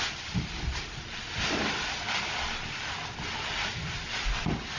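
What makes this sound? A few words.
pillows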